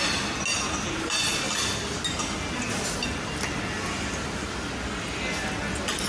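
A fork clinking on a plate, two sharp clinks about half a second in and a few fainter taps after, over steady background noise.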